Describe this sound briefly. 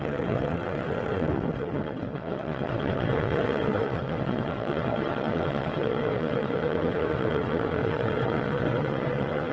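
Mahindra tractor's diesel engine running steadily as the tractor drives along a road, heard from the driver's seat, its pitch wavering a little with the throttle.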